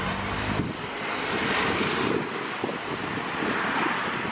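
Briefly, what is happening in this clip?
Street traffic noise.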